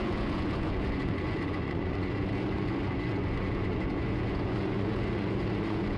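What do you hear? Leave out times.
Midwest Modified dirt-track race car engine heard from inside the cockpit, loud throughout.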